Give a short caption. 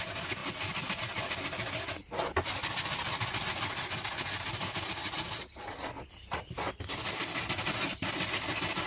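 A bristle brush scrubbing a rusty sickle blade during rust removal: rapid back-and-forth strokes in runs with short pauses.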